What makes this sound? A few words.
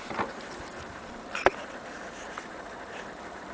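typewriter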